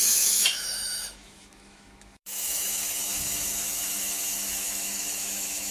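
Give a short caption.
Handheld wobble laser welder with wire feed welding stainless steel.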